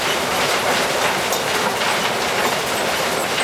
Coal supply on a conveyor belt. Please write in the comments where you used this sound. Thanks!